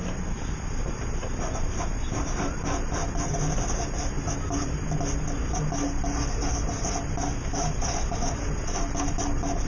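Ink pen scratching across paper in many short, quick strokes while inking a drawing, over a steady low background hum.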